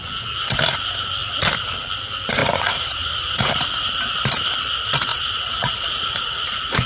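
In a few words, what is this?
hoe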